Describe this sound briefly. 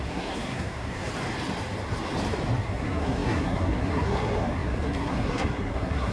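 Wagons of a long Pacific National intermodal freight train rolling past the platform close by: a steady, loud rumble of steel wheels on rail.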